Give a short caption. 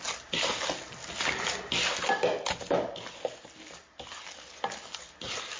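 Hand beating tamale masa, corn dough worked with oil, in a bowl, with irregular strokes as the hand pushes and squeezes through the dough.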